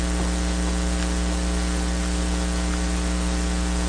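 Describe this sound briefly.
Steady low electrical mains hum with evenly spaced overtones, unchanging throughout; otherwise quiet.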